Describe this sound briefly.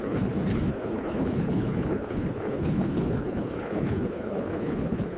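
Wind rushing over the onboard microphone of a flying RC wing.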